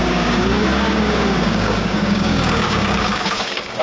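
Komatsu forklift engine running, its pitch dipping and rising again about a second in. Near the end the engine sound drops away and a few sharp metal clanks follow.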